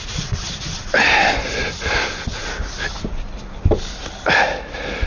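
A man breathing heavily, with two long breaths out, about half a second in and near the end, and a couple of short knocks in between.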